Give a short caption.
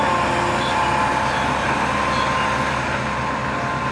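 Komatsu PC130 hydraulic excavator's diesel engine running steadily under load as it digs and swings, with a steady whine from the hydraulics while the arm and bucket work.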